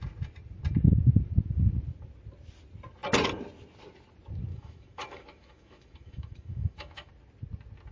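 Scattered light metal clicks and knocks from a washer and bolt being fitted by hand into a steel bracket, with one sharper clank about three and a half seconds in and low dull bumps of handling near the start.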